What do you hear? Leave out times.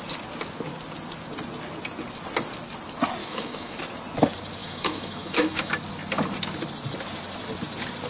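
Steady high-pitched insect chirring throughout, with scattered sharp clicks and ticks of hand tools and linkage parts being worked on an engine.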